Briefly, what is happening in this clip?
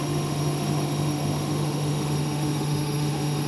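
Siemens front-loading washing machine running steadily, a constant hum with a high whine above it that holds the same pitch throughout.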